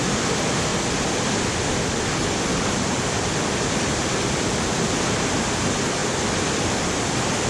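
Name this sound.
river rapid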